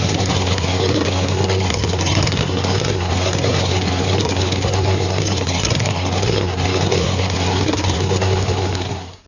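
An engine running steadily at a constant speed with a deep hum, cutting off suddenly near the end.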